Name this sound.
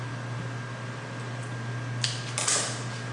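scissors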